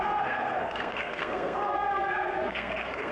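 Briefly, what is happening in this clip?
Speech only: a man talking throughout, with no other sound standing out.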